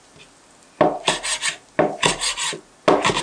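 Large kitchen knife chopping a rolled bundle of leaves on a cutting board. After about a second of quiet come three bouts of chopping, each starting with a sharp knock on the board and trailing into quick scraping strokes.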